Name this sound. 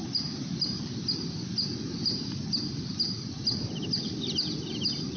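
cricket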